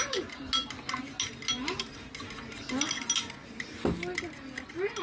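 Beaten eggs being whisked by hand in a ceramic bowl with a metal utensil: quick, irregular clinks of metal against the bowl, then one louder knock about four seconds in.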